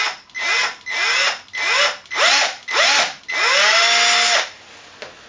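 Small drill run in reverse at slow speed with a left-handed drill bit on a stripped screw. The trigger is pulsed in six short bursts, each rising in pitch as the motor spins up, then held for one longer run of about a second. The bit is biting into the screw and backing it out.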